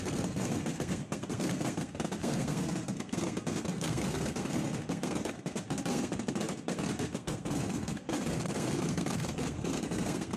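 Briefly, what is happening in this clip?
Fireworks display: a dense, continuous barrage of rapid bangs from bursting aerial shells.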